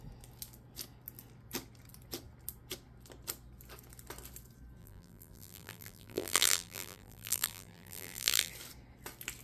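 Glossy clear-and-clay slime with embedded beads being pressed and folded by hand, giving scattered sharp clicks and pops, the loudest clusters about six and eight seconds in.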